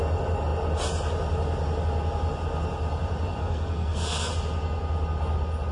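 Two diesel freight locomotives rumbling steadily as they move off along the track, with two short hisses of air, a brief one about half a second in and a longer one about three and a half seconds in.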